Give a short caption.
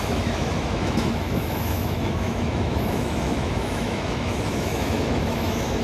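Express train running through at speed, its coaches rumbling and clacking over the rail joints.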